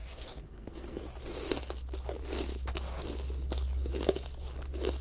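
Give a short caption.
A person biting and chewing frozen, icy food.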